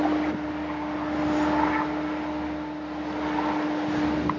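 Diesel engine of a 2008 Ford F-550 bucket truck running with the PTO engaged to drive the boom's hydraulics: a steady drone with one constant tone.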